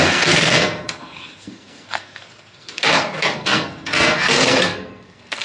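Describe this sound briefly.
Cordless drill-driver driving the two screws that hold a Speed Queen commercial dryer's sheet-metal lower front panel, running in four short bursts with the panel clattering.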